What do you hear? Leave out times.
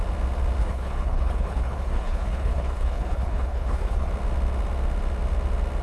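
Škoda Octavia II with the 1.9 TDI four-cylinder diesel driving at a steady speed, heard from a camera mounted on top of the car: a steady low rumble of wind and road noise, with a faint steady engine hum.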